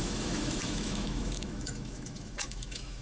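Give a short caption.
Small metallic clicks and rattles as the magazine of an Edgun Leshiy 2 PCP air rifle is changed by hand, with a few sharp clicks.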